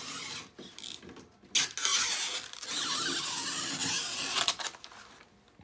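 Scraping and rushing noise from hands-on work on a pneumatic screen-mesh stretcher, with a sharp click just before one and a half seconds in. A louder noise follows for about three seconds, then fades.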